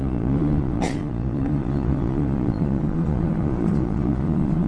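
Bus engine and road noise heard from inside the passenger cabin while driving: a steady low drone, with one short sharp noise about a second in.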